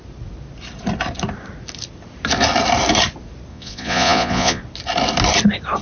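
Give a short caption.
Palette knife scraping paste across a stencil on a paper tag: five or six short, soft scraping strokes with brief pauses between them.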